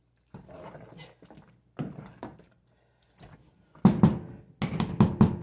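Wooden spoon stirring thick bitter-leaf and peanut ndole in a pot, with two clusters of loud short bursts about four and five seconds in.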